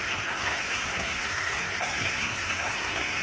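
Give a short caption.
Chicken pieces deep-frying in hot oil in a wok.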